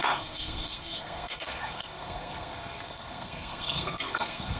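Slotted metal spoon clinking against a metal karahi while samosas are turned in hot oil, over a faint steady sizzle of deep-frying. A handful of sharp clinks, the loudest just after the start.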